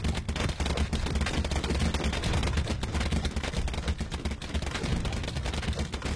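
A speed bag being punched hard and very fast: a dense, continuous rattle of blows with heavy low thuds, starting abruptly.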